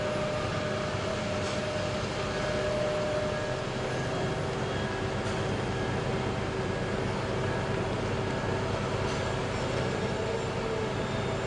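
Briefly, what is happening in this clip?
BelAZ 75710 mining dump truck moving slowly.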